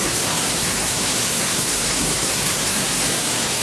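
Steady hiss of recording noise with a faint low hum underneath, no other sound.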